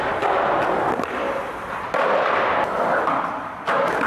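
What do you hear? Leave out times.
Skateboard wheels rolling on hard ground.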